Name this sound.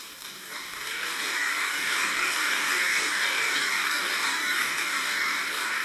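applause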